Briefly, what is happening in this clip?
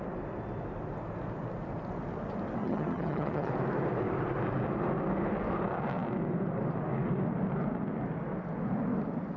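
Avro Vulcan XH558's four Rolls-Royce Olympus turbojets running loud in a low pass.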